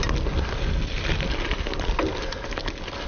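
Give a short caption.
Gravel bike rolling along a gravel track: tyres crunching over the stones, with wind rumble on the microphone and a few sharp knocks and rattles from the bike.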